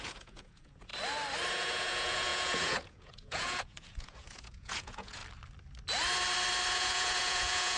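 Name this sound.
cordless drill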